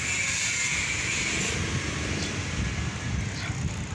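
Steady road noise while riding a mountain bike on a concrete street, with an irregular low rumble of wind on the phone's microphone.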